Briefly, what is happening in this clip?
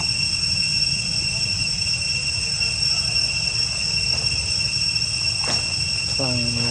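A steady high-pitched insect drone, like a cicada chorus, runs without a break.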